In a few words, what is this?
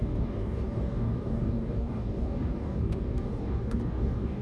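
seat-belt chime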